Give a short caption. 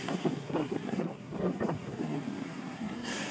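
BR Class 37 diesel locomotive running slowly past at close range, its engine and running gear loud and uneven.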